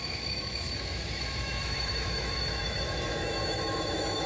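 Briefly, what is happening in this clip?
Wheels squealing from a passenger train and its Class 57 diesel locomotive moving slowly through a station platform, over a low rumble.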